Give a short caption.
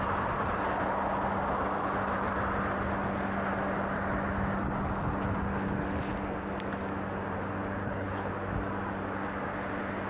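Outdoor street ambience: a steady hum of road traffic with a low engine drone underneath.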